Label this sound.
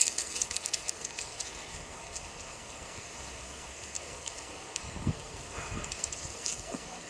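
puppy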